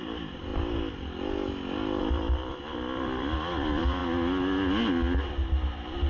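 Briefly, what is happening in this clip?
Dirt bike engine ridden hard on dirt, its revs climbing and dropping again and again as the rider accelerates, shifts and backs off through corners.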